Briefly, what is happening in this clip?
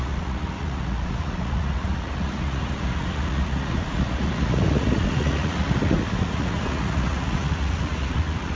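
A Zurich tram approaches and passes on street track.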